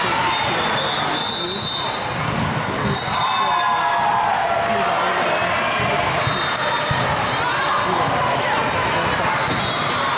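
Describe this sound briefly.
Volleyball being played in a large, echoing hall: a continuous din of players' and spectators' voices, with the thuds of the ball being served, passed and hit.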